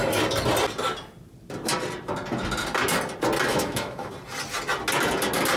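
Coleman two-burner propane stove being unlatched and opened: the sheet-metal lid and side wind panels are swung open and the grate handled, giving a string of clanks, scrapes and rattles.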